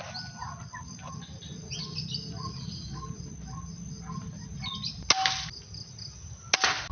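Birds calling over a steady high insect buzz, with one short call repeated at an even pace. Two sharp cracks, the loudest sounds, come past the middle and again about a second and a half later.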